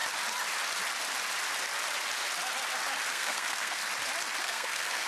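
Studio audience applauding: a steady, dense wash of clapping that holds at an even level throughout.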